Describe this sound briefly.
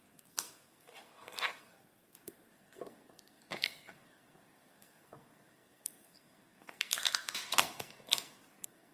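Kitchen knife cutting raw chicken on a wooden cutting board.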